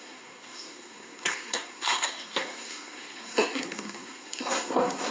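Metal spoon stirring thick batter in a stainless steel pot, knocking and scraping against the pot's sides in a run of irregular clinks that starts about one and a half seconds in, with longer scraping strokes near the end.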